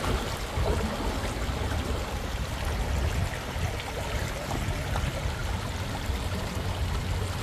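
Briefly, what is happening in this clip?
Steady rushing noise, strongest and most uneven in the low end, with a few faint clicks.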